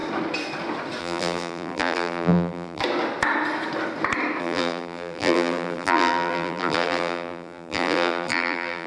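Small plastic scent jars being handled in and out of grey plastic pipe holders on a scent-detection wheel: a run of irregular plastic clacks and knocks.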